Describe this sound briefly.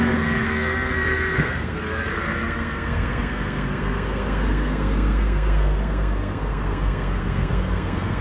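Road traffic: vehicles driving past with a steady low rumble.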